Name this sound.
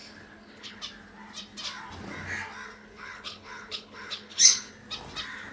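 finch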